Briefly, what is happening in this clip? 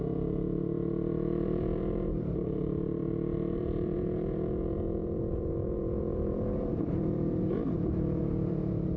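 Yamaha YZF-R3's parallel-twin engine pulling along at steady throttle, its note climbing gradually.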